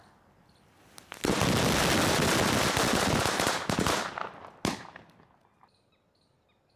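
A bundle of paper firecrackers (Laxmi-type paper patake) lit together with gunpowder sprinkled on top, going off all at once. It starts suddenly about a second in as a dense, continuous volley of bangs for about two and a half seconds, then dies away, with one last sharp bang about four and a half seconds in.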